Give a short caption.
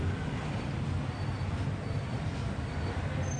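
Steady low rumble of street traffic.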